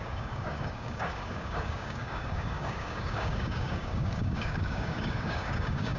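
Narrow-gauge Rio Grande caboose and cars rolling slowly over the track, wheels clicking and rumbling on the rails, getting louder as they come closer from about three and a half seconds in.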